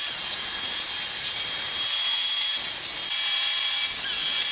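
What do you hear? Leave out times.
Chainsaw idling.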